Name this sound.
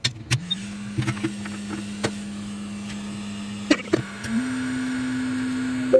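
electric motor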